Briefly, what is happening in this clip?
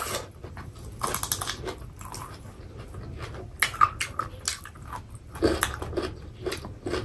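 Close-miked chewing and lip smacking of two people eating pork curry and rice with their hands, with irregular wet clicks and small crunches throughout.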